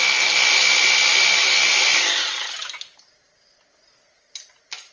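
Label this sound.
power ratchet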